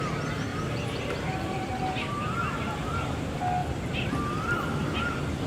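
Steady outdoor background noise with a bird calling over it: a short call that rises and then dips, repeated about every two seconds.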